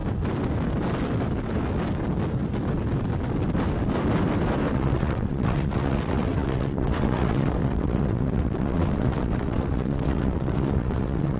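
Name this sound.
wind noise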